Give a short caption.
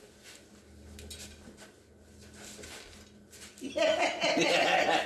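A faint steady hum in a quiet room.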